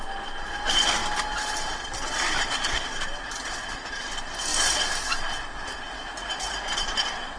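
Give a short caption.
Steel roller slide rattling as a small robot rides down it: the rollers clatter and click continuously, with a steady high whine and a few drawn-out squeals.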